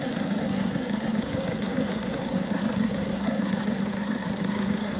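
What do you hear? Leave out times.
Peugeot 207's 1.6 HDi DV6ATED4 four-cylinder turbodiesel idling steadily, heard close up in the open engine bay.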